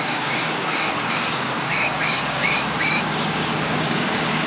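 Songbirds chirping, many short high calls repeated one after another, over a low steady hum that grows a little louder about two-thirds of the way through.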